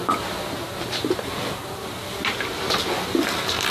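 Plastic squeeze bottle of acrylic paint being squeezed, with a few scattered soft clicks and squelches, several close together near the end.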